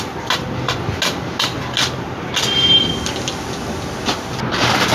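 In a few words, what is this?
ladle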